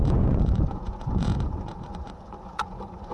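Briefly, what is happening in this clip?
Tyres crunching and rattling over a gravel towpath.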